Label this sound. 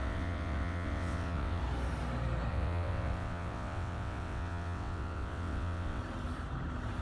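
truck engine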